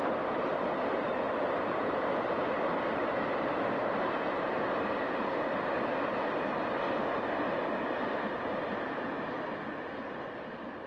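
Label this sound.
train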